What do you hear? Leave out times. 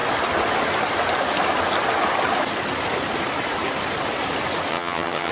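Shallow rocky creek running, water pouring over a small cascade between boulders in a steady rush.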